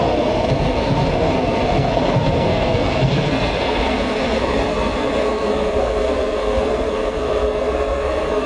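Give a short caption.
Wagon wheels of a passing engineering train rumbling and clattering over the rails as the last flat wagons go by.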